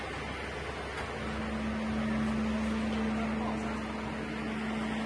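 Engine of a lifting machine running steadily, with a steady hum that comes up about a second in and holds.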